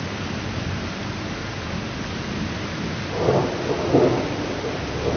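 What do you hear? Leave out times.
Thunder rumbling in a thunderstorm.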